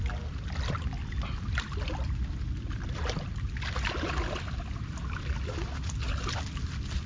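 Shallow water splashing and sloshing in irregular bursts, busiest about halfway through, over a steady low rumble.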